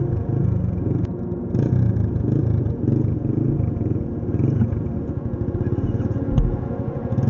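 Dirt bike engine running under varying throttle on a trail, rising and falling in pitch, with one sharp thump near the end.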